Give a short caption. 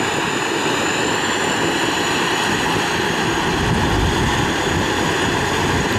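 Sit Charoen Kan Chang rice combine harvester running under load as it cuts and threshes rice: a loud steady engine and threshing drone with a thin high whine held above it.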